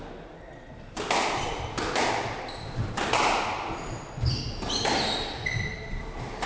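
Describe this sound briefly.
Squash rally.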